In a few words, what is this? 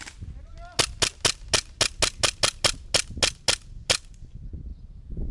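airsoft pistol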